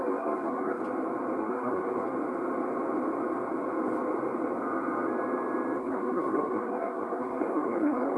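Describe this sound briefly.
Steady band-noise hiss from a Yaesu FT-450D HF transceiver's speaker in USB mode while the VFO is tuned up through the 11 m band.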